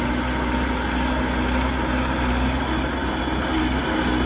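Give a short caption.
Heavy diesel engines of earthmoving machinery running steadily, a deep rumble with a steady engine hum.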